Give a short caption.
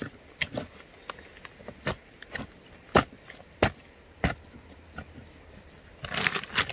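Irregular sharp knocks and clicks of rocks knocking together as stones are moved and set by hand.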